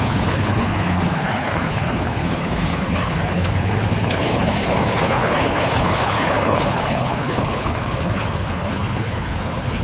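Steady city street traffic: cars driving past on a busy road, with a low engine hum underneath.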